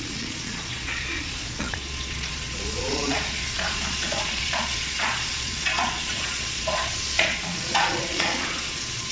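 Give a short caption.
Sliced onions sizzling in hot cooking oil in a frying pan, stirred with a metal spoon that scrapes and clicks against the pan about a dozen times, irregularly, over a steady frying hiss.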